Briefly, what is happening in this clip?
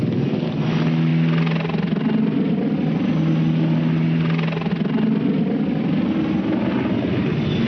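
Attack helicopter flying low, its rotor and turbine noise with a steady deep hum.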